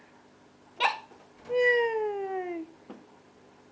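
A young child's wordless vocal sound: a short breathy burst, then one drawn-out vowel of about a second that slides gradually down in pitch, followed by a faint tap.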